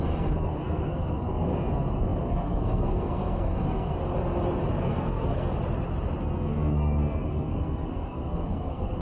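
Steady, loud road noise from a moving vehicle: engine and tyre rumble with wind on the microphone. An engine note swells briefly about six and a half seconds in.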